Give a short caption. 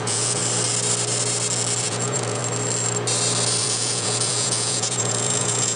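Laser marking machine etching identification and lot codes into rocker arms.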